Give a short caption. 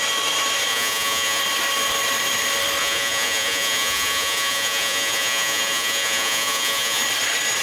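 Electric air blower with a flexible hose, running with a steady high whine as it blows water off a freshly washed engine.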